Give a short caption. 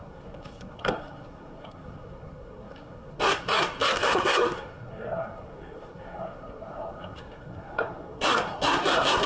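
Large ratchet clicking as it is worked back and forth on a starter mounting bolt.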